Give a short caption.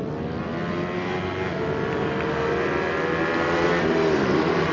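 Several small racing minibikes' engines revving hard as they race past, overlapping. The pitch climbs and drops back again and again.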